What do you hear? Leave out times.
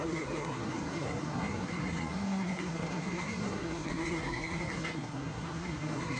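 Interior of a 1997 Nova Bus LFS city bus under way: the diesel engine and drivetrain drone steadily under road noise, the engine pitch climbing and dropping several times as the bus accelerates and shifts gears.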